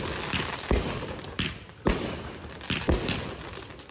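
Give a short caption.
Grand Patriot 'Klepto' 500-gram, 19-shot consumer fireworks cake firing.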